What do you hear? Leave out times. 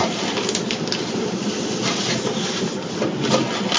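Clear plastic kit bag and paper sheets being handled: irregular crinkling and rustling.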